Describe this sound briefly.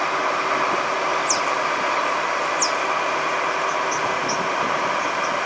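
Trolley-style city bus idling at a stop: a steady engine and fan hum.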